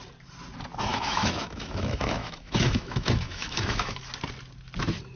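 Large cardboard box being pulled open and handled, its flaps rustling, scraping and knocking in an irregular run of noises, loudest about three seconds in.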